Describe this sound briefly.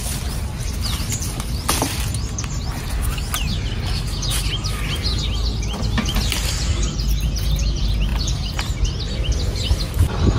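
Outdoor background noise: a steady low rumble with scattered small clicks and faint bird chirps now and then.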